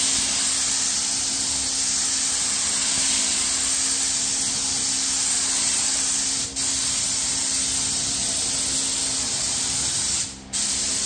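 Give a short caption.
Air-fed gravity-cup spray gun hissing steadily as it sprays.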